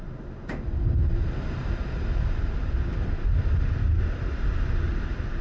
Trégastel, France - Heavy wind from inside a house
Vent violent entendu depuis derrière la fenêtre.
Heavy wind from inside a house, recorded at the windows.
/Oktava mk012 ORTF & SD mixpre & Zoom h4n